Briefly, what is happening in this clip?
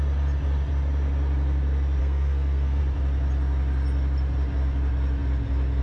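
1989 Mack R600 dump truck's diesel engine running steadily as the truck drives, heard from inside the cab.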